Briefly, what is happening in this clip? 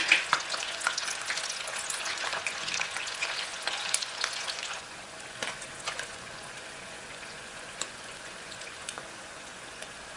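Small whole fish deep-frying in hot oil in a metal pot.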